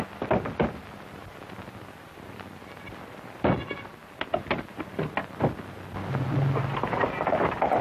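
Knocks and thumps of an action scene on an old film soundtrack, with one sharp, loud bang about three and a half seconds in. Near the end, busier clatter runs over a low hum.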